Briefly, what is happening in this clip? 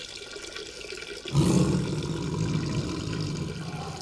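A man urinating into a toilet bowl.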